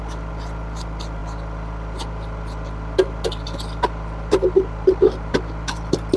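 Crunching footsteps in deep snow and snow being knocked off a skid-steer sweeper attachment by gloved hands: a scatter of short crunches and thumps starting about halfway through. A steady low hum runs underneath.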